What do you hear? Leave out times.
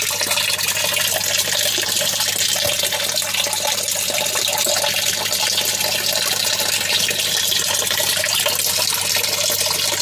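Small electric submersible pump in a fish tank churning the water: a steady rushing splash of water at the surface over a constant low hum.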